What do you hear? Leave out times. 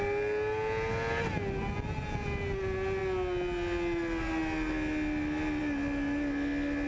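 Sport motorcycle engine at high revs, heard from onboard under wind noise, its pitch climbing and falling with small steps at the gear changes.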